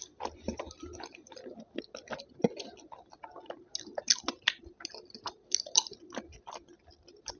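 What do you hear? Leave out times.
Close-miked chewing and mouth sounds of a person eating.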